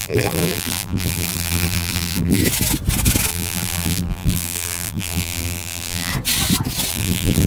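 Hand sanding the bare steel tang of a Zwilling Henckels kitchen knife with 180-grit wet-and-dry sandpaper, in quick back-and-forth rubbing strokes with short pauses between. The sanding is taking rust and residue off the tang before a new handle is glued on.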